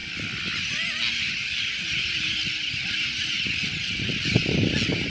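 Tern breeding colony: many terns calling at once in a dense, continuous chatter of high, wavering cries, with low gusty rumbling underneath. The sound fades out just before the end.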